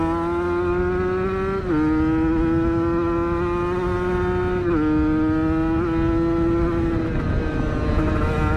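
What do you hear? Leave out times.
Kawasaki Ninja motorcycle with an Aitech aftermarket exhaust being ridden hard.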